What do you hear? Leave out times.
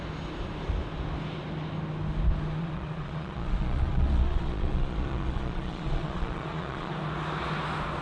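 Airbus A320-family airliner taxiing close by, its turbofans idling with a steady hum and hiss.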